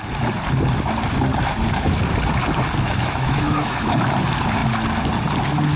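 Wind buffeting the microphone over water splashing and sloshing around a metal rowboat as a swimmer climbs back aboard.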